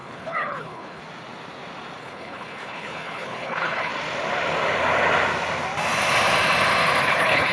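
Embraer EMB-120 Brasilia's twin turboprop engines and propellers running, swelling louder from about halfway through as the aircraft rolls along the runway. A short, falling animal call, like a cat's meow, sounds about half a second in.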